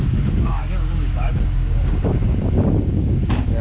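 Honda S2000 engine idling steadily, with people talking over it.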